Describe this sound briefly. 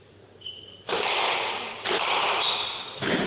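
A squash rally: the rubber ball cracks again and again off rackets and the court walls, each hit echoing in the court, with short high squeaks of shoes on the wooden floor between hits.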